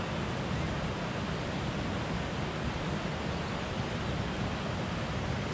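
Steady rushing noise of a flowing mountain river.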